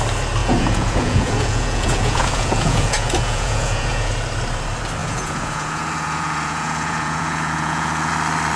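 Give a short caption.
Mercedes-Benz T1 4x4 van's engine running while driving, heard from inside the cab.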